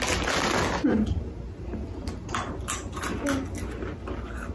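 Plastic snack bag rustling as it is handled, then crunching of thin poppy-seed pretzel sticks being bitten and chewed, heard as a scatter of sharp crisp clicks.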